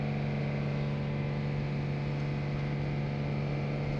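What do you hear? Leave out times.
Steady low machine hum in a workshop, holding one pitch throughout, with a faint tick or two.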